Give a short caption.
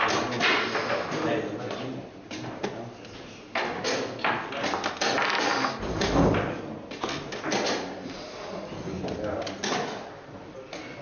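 Wooden chess pieces clacking down on the board and the buttons of a chess clock pressed in quick succession in a blitz game: many sharp clicks, with voices in the background.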